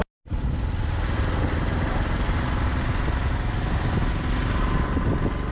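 Two-wheeler ridden along a road: its engine running steadily under wind noise on the microphone. The sound drops out for a moment just after the start, then carries on unchanged.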